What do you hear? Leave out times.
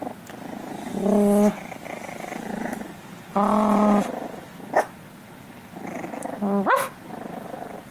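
Miniature dachshund puppies growling and trying to bark, in a string of short separate bursts with small high yaps.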